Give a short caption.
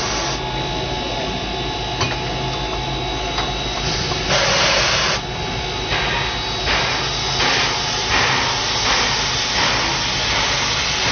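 Steam locomotive standing with steam hissing out of it.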